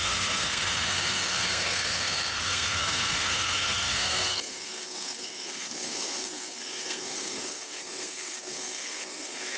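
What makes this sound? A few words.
angle grinder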